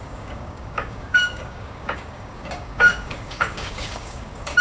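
A hydraulic floor jack's handle being worked, giving short squeaks, three of them sharp and about a second and a half apart, with lighter clicks between.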